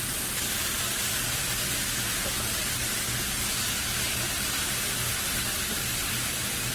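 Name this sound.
frying chicken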